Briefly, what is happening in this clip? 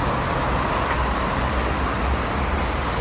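City road traffic: cars and other motor vehicles passing with a steady rumble and tyre noise, no single vehicle standing out.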